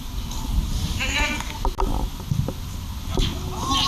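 Outdoor football match ambience over a steady low rumble: a short shout from a player about a second in, then sharp knocks of the ball being kicked around two seconds in, with a few weaker thuds after.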